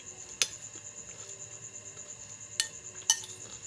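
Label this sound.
spoon and bowl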